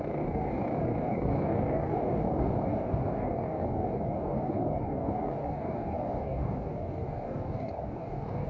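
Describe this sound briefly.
Motorcycle engine running in moving street traffic, with a steady low rumble.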